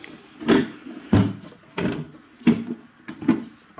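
A loose high-voltage ferrite-core transformer knocking inside the case of a mini electro-surgical unit as the unit is tilted back and forth, five knocks about two-thirds of a second apart. The transformer's mounting bolts are badly loose, so the heavy part bangs around inside.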